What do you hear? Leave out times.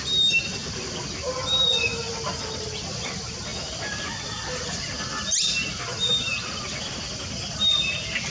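Bird calls.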